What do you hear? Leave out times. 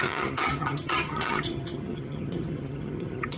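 Black metal wire book stand clinking and rattling as it is handled and fitted together.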